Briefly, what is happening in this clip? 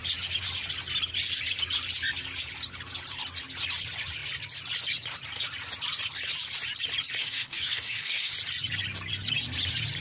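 Cockatiels chirping and squawking while being sprayed with water for a bath, over a steady dense hiss and patter of spray water on feathers and perches.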